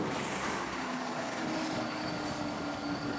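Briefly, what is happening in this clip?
Airbus A321-211's CFM56-5B turbofan engines running as the jet rolls down the runway.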